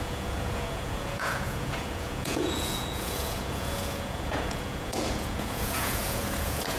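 A cardboard laptop box handled and turned on a marble tabletop: about five sharp knocks and taps from hands on the cardboard and the box edge meeting the table, over a low steady room hum.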